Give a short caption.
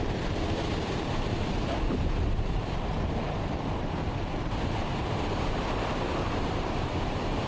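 Hurricane wind roaring without a break and buffeting the microphone: a loud, dense rush strongest in the low end.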